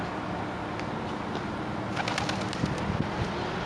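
Feral pigeons, with a brief low coo late on and a quick run of sharp clicks and taps a little past halfway, over steady outdoor background noise.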